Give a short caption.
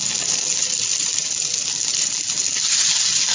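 Butter sizzling as it melts in a stainless steel pan, stirred with a silicone spatula.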